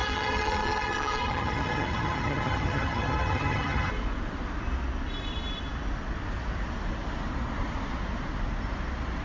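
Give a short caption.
Road traffic passing, with a steady low rumble of engines and tyres. A vehicle horn honks.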